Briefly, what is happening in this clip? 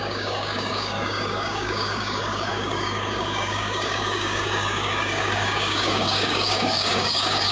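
Tractor diesel engine running under load while pulling a plough, growing steadily louder as it approaches and passes close by.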